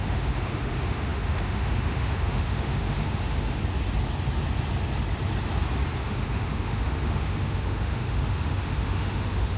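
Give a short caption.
A tall ship's engine and propeller churning the water as it manoeuvres to dock: a steady low rumble under a wash of water noise.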